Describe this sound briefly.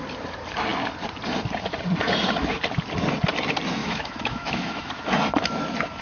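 Two pigs eating food scraps from a rubber feed pan: busy chewing and rooting, with many small irregular clicks and knocks.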